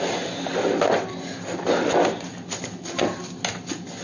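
Gloved hands punching down risen pizza dough in a bowl to knock the air out, with about four dull thumps roughly a second apart.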